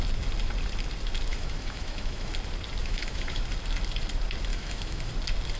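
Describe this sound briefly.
Underwater ambience picked up by a speargun-mounted camera.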